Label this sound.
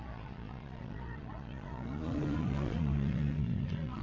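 motorcycle engine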